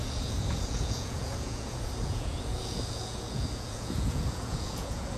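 Outdoor wind rumbling low on the microphone, with insects trilling in a high band that swells twice.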